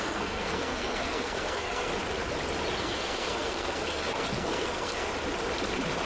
Franclens, France - The Rhône river
The Rhone is a majestic river flowing from Switzerland to a place called Delta in the Camargue area. This river is especially known for its urban course in the Rhone valley, marked by an intense industrial activity and an highly developed business using skippers by river. In Franclens village where we were, Rhone river is located upstream of Lyon, not navigable and in the forest.
However it's not quiet. Contrariwise, water is dominated by the hydroelectric dams activity ; for us it's the Genissiat dam. During this recording, the Rhone underwent an enormous dump. Water violently leaves the bed. Unlike a filling, this activity establishes considerable turbulences and noise. It's a tormented atmosphere. But, at the heart of nature and although waters are very lively, it's still and always a soothing recording.
Le Rhône est un fleuve majestueux prenant sa source en Suisse et débouchant dans le Delta en Camargue.
13 June